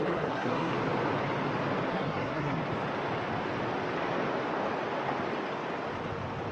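Steady noise of city street traffic, an even wash of sound with no distinct events.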